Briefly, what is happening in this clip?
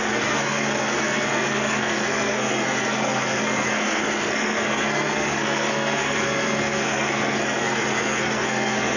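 Sawmill band saw running and ripping lengthwise through a large log on the carriage.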